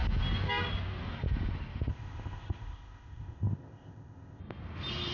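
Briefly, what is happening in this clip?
Street traffic.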